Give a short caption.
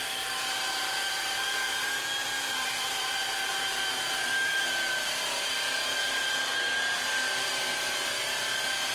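Angle-grinder-style rotary buffer with a cotton buffing wheel, loaded with compound, buffing an aluminum driveshaft. It spins up with a rising whine, runs briefly and stops.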